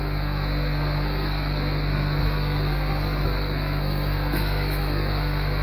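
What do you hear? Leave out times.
Steady low electrical hum over a faint hiss.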